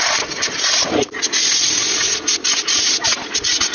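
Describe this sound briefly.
Oxy-fuel cutting torch hissing as it cuts through steel chassis plate.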